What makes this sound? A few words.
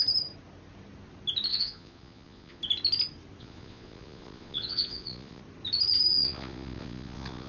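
monkey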